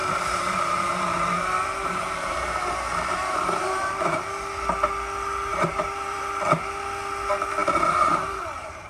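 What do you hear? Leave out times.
DeWalt cordless electric chainsaw running and cutting through wooden pallet boards, a steady motor-and-chain whine.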